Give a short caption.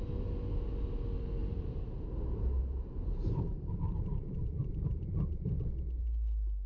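2016 Subaru WRX's 2.0-litre turbocharged boxer four-cylinder heard from inside the cabin under full-throttle acceleration, revs climbing hard through the gears.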